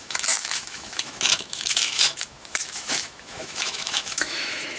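Hands handling small plastic zip-top bags of stitch markers and cable needles: short bursts of plastic crinkling and rustling, with a longer stretch of rustling near the end.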